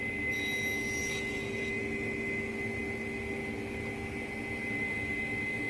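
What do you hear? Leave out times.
Table saw running with a steady whine.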